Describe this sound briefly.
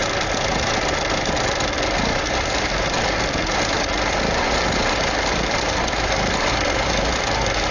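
Longarm quilting machine running steadily, its needle stitching rapidly as the quilt is guided along a curved line.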